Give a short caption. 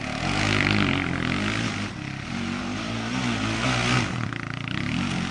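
Quad bike (ATV) engine running and revving as it is ridden hard around a dirt track, its sound swelling and fading as it passes close and moves away.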